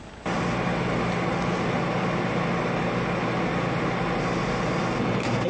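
Steady mechanical hum, like a running fan or appliance, that starts abruptly under half a second in, with a few light clicks near the end.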